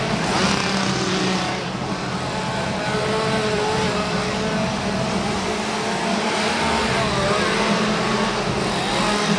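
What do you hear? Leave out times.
Several chainsaws revving and idling close by, their engine pitch rising and falling over and over.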